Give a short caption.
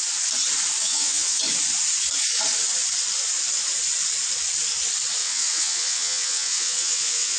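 Water spinach and canned fish sizzling in a wok, a steady high hiss.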